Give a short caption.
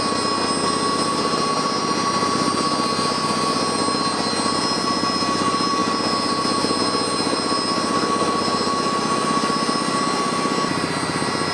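Helicopter running close by: a steady high turbine whine over rotor noise.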